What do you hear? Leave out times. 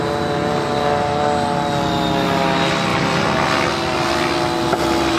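Electric Align T-Rex 700 DFC RC helicopter flying aerobatics: the main rotor blades chopping the air over a steady high whine from the electric drive.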